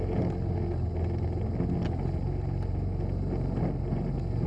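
Gas walk-behind push mower's small engine running steadily while cutting grass.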